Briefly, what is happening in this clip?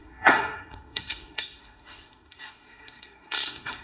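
Steel wrench clinking and knocking on the band-adjuster nut and case of a Chrysler 727 TorqueFlite transmission as the retaining nut is tightened.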